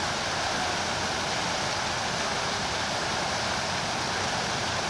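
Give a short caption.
Buckingham Fountain's jets and cascading tiers falling into its basin: a steady, unbroken rush of water.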